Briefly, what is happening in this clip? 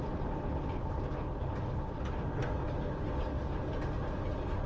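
Overhead line shafting running, with flat belts turning over its fast and loose pulleys: a steady mechanical rumble with an occasional faint tick.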